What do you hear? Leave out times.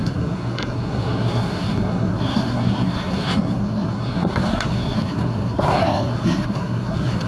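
A few short scrapes and knocks as a clogged gutter with a sponge gutter guard is worked at by hand from a ladder, over a steady low hum.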